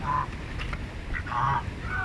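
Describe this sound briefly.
Knob-billed domestic geese honking, about eight short calls in quick succession that bend up and down in pitch, a few of them lower and longer.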